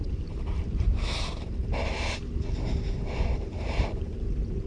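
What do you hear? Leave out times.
Wind buffeting the microphone of a body-worn camera, a steady low rumble.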